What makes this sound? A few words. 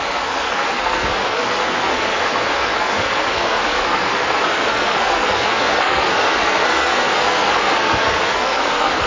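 water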